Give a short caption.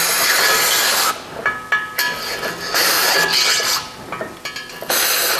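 Nylon bottle brush scrubbing in and out of the oil-gallery holes of an air-cooled Porsche engine crankcase, mixed with short sprays of solvent from an aerosol can.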